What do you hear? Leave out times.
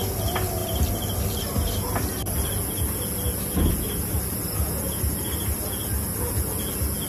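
Insects chirping in a quick, steady repeating pulse over a low rumble.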